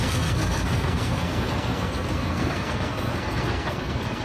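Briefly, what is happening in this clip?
Sydney Trains Waratah double-deck electric train running past close by with a steady low rumble and wheel clatter.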